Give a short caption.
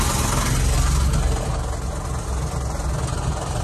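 Harbor Freight Predator 212cc single-cylinder four-stroke engine running steadily, driving a generator, heard inside the car's cabin where it is mounted.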